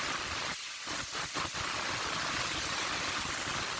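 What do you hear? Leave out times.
Handheld steam-cleaning wand blasting a jet of steam, a loud steady hiss with a couple of brief dips.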